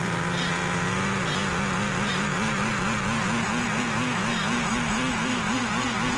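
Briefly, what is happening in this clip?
Several small glow-fuel nitro RC engines running at once, loud and rich.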